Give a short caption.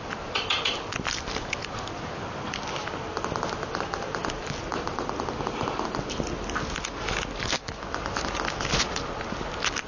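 Light, irregular clicking and scratching of small puppies' claws on a tiled floor as they scamper and play, with a few louder knocks.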